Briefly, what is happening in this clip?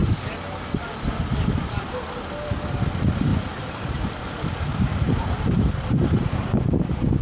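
Street sound of people talking and car traffic.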